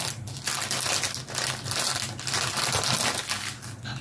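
Small plastic bags of diamond-painting drills crinkling as they are handled, a run of irregular rustles.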